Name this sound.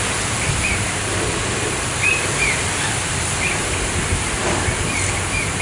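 birds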